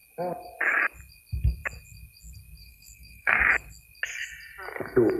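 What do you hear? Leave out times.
Necrophonic spirit-box app on a phone scanning and playing back choppy fragments.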